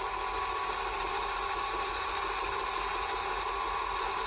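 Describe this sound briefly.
1960s Swiss-made Lesto Scintilla lathe running steadily with a constant whine as it turns a high-tensile aluminium bar.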